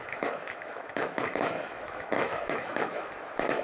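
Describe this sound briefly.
Fireworks display.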